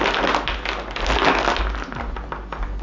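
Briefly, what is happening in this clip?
Plastic crisp packet crinkling and crackling as hands grip and pull at its sealed top, straining to pull it open without success.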